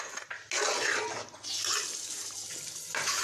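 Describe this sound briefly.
Metal spoon stirring chicken in a thick, wet yogurt-and-tomato gravy in a steel karahi, scraping and clinking against the pan in many quick, irregular strokes.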